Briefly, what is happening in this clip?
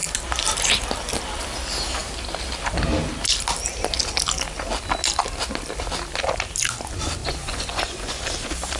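Close-miked eating by hand: a person chewing and biting mouthfuls of rice, omelette and fried vegetables, with scattered sharp clicks and crunches.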